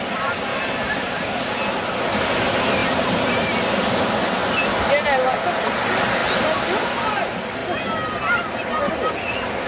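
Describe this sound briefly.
Surf washing on a beach, with many people's voices and calls mixed in throughout.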